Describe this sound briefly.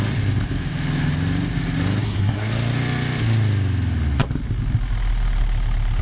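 Ford Model A four-cylinder engine with a Roof 101 Cyclone four-port overhead-valve conversion and cast-iron Y headers, idling with an even beat.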